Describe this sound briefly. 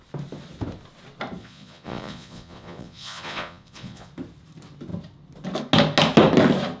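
Clothes and belongings being pulled out of the cubbies of a cube shelving unit: irregular rustling and light knocks.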